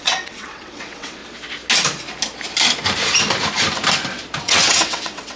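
Aluminium foil crinkling and rustling in a run of irregular crackles as it is peeled back from a baking tray with a hand and metal tongs.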